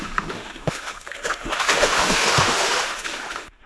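Water splashing and sloshing, growing louder through the middle, with scattered sharp knocks, then cutting off abruptly near the end.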